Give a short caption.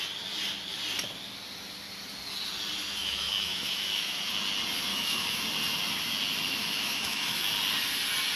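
A power grinder working a stainless steel bracket.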